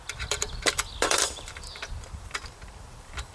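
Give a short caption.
Scattered clicks and knocks of aluminium chainsaw-mill frame parts and fittings being handled and adjusted during assembly.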